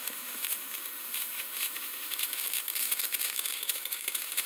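A packet of instant coffee crinkling and being shaken out into a mug, with a quick run of crackling ticks from about halfway through. Under it, the steady hiss of a liquid-fuel camp stove burning under the kettle.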